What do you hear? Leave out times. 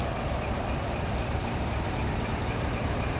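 Heavy truck's diesel engine running steadily at low revs, a continuous low throb from the exhaust that grows gradually louder.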